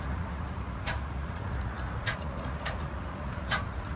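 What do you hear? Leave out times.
Propane-fired hot-rubber crack-sealing melter cart being pushed and worked over asphalt.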